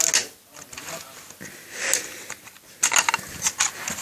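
Lego Hogwarts Express set being handled: plastic Lego pieces giving sharp clicks and clatters, a few single clicks and then a quick run of them about three seconds in.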